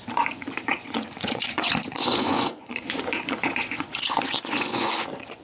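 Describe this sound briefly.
Close-miked wet eating sounds of spicy tteokbokki and wide Chinese glass noodles.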